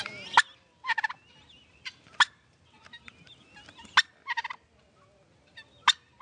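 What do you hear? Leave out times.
Domestic turkey calling.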